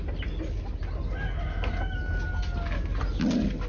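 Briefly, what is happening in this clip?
Bird sounds in a pigeon loft.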